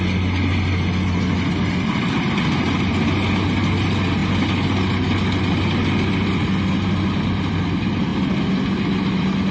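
Kubota DC-70 rice combine harvester's diesel engine running at a steady speed as the machine drives along the field edge, a constant low drone with a mechanical rattle over it.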